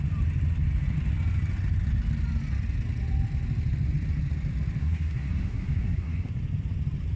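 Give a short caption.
Several motorcycles, old vintage bikes among them, riding slowly past one after another with their engines running in a steady low rumble.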